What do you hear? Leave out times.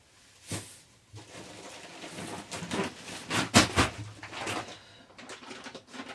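Scattered knocks and clatter of kitchen handling.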